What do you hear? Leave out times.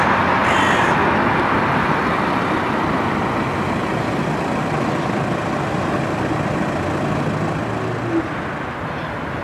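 Alstom Citadis electric tram running past close by, its rolling noise on the rails fading away steadily.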